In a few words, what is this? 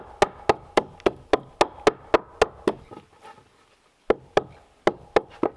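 wood knocking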